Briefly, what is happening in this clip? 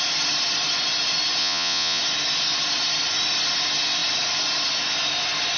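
Jam jar production-line machinery running: a loud, steady, even mechanical noise of the conveyors, cap feeder and capping and pasteurising equipment, with no distinct strokes or rhythm.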